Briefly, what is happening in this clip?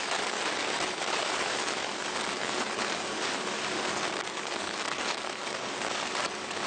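Steady crackling hiss from a faulty recording microphone, loud and full of small crackles, over a faint steady hum from the MAN Lions City Hybrid city bus as it is manoeuvred.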